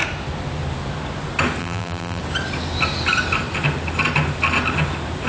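Soldering iron held on a copper radiator core: flux and lead solder give off faint, irregular crackles and little squeaky sizzles, over a steady low hum.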